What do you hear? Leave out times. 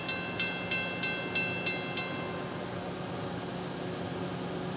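CSX diesel freight locomotives running as the train passes, a loud steady engine drone with several steady tones.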